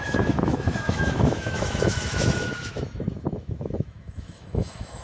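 Turbine engine of an RC model jet passing with a loud hissing whine that slides slightly down in pitch. It falls away about two and a half seconds in to a thin, steady high whine as the jet comes in low to land. Wind buffets the microphone throughout.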